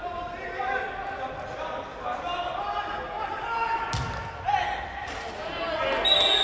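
Players' voices calling on an indoor walking football pitch, with one ball kick about three and a half seconds in, then a referee's whistle giving one long steady blast over the last two seconds.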